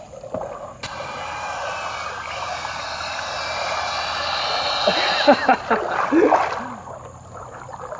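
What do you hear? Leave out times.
Cordless drill spinning a propeller to drive a kayak.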